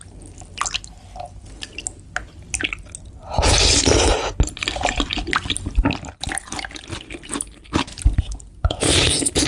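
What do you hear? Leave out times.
Close-miked eating sounds: noodles and soup slurped and chewed, with wet mouth sounds, in irregular bursts.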